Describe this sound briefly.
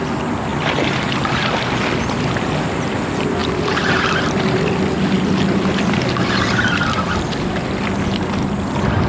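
Steady wind and rippling river water.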